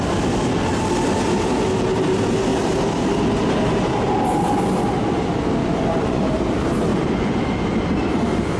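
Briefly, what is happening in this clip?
Red Keikyu electric commuter train pulling away: its traction motors whine, rising in pitch as it gathers speed, with wheel clicks over the rail joints. A steady high whine sits over the first part.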